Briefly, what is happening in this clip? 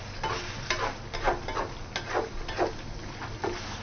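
Pork frying and sizzling in Panang curry in a pan while it is stirred, with a spatula scraping and clicking against the pan many times.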